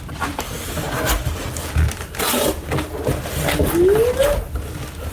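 A cardboard shipping box being opened by hand: flaps rustling and scraping, with a louder tearing rip about two and a half seconds in. A short rising vocal hum comes just after four seconds.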